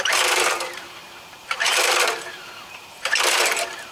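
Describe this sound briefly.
Gas walk-behind string trimmer being pull-started.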